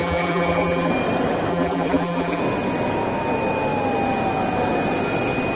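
Several mobile phones playing steady high sine tones from a frequency-generator app, layered over a steady wash of background noise. A fainter tone slides slowly down in pitch about halfway through.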